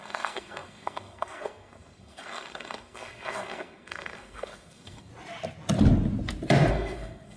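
An Audi RS6 Avant's door being unlatched and pulled open: two heavy thunks less than a second apart, about two-thirds of the way through, with soft handling rustle before and after.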